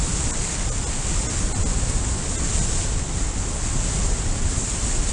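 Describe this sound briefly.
Steady wind noise from the airflow of a speedwing flight buffeting the camera's microphone: a constant low rumble with a high hiss above it.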